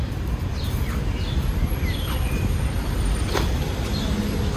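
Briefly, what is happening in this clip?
Birds chirping: many short, descending calls, repeated throughout, over a steady low rumble, with a couple of sharp clicks.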